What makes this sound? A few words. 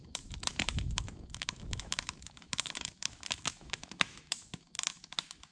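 fire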